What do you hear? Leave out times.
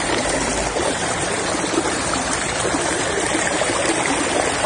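Water of a narrow irrigation channel flowing and rippling steadily.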